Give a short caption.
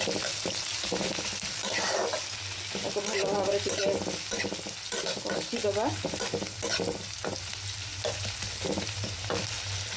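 Chopped onions and cumin seeds sizzling in hot oil in a kadai.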